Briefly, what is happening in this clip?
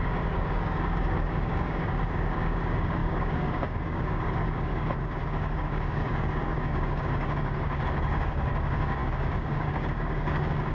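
Light aircraft's propeller engine running, heard from inside the cockpit.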